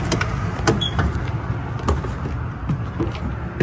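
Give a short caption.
Footsteps climbing the entry steps into a motorhome.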